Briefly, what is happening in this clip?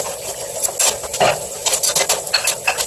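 A long sashimi knife slicing a sea bass fillet on a wooden cutting board, its blade tapping the board in a quick, uneven run of sharp clicks.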